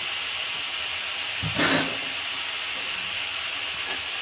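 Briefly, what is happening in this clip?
Oil sizzling steadily in a metal kadai as shredded cabbage goes in over frying potatoes and eggplant.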